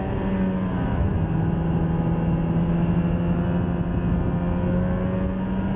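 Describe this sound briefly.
Snowmobile engine running steadily under throttle, heard from on board.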